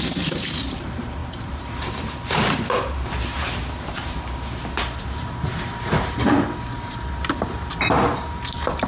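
Kitchen items being handled, scattered knocks and clicks with the loudest about eight seconds in, over a faint steady hum. A brief swish in the first second.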